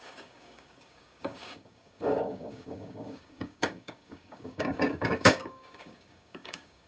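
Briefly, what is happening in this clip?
A ball bearing being pressed into a plywood bearing block in a bench vise: scattered creaks, rubs and knocks of wood and metal.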